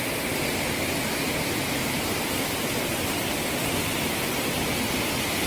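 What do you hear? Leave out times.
Waterfall rushing: a steady, even noise of falling water.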